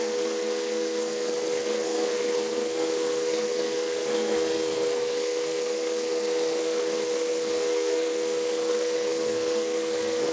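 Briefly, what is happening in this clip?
Scale Vario Alouette II RC helicopter powered by a JetCat PTH-2 kerosene turboshaft turbine running steadily in flight, heard from a camera on the airframe. A few steady held tones sit over an even hiss, with no change in power.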